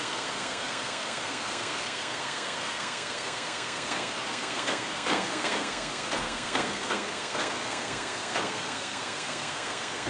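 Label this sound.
rain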